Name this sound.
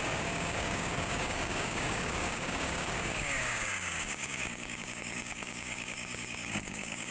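brush cutter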